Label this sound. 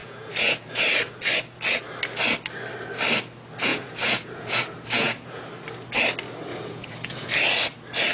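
spray can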